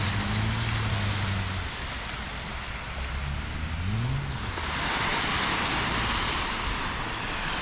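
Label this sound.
surf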